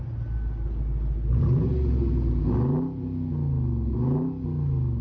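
Dodge Challenger R/T's 5.7-litre Hemi V8 idling, then revved in quick blips, each rising and falling, through its stock mufflers.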